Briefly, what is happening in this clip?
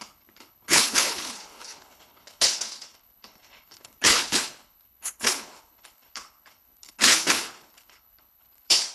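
Cordless impact wrench hammering out the bell-housing bolts of a VW 09A automatic transmission.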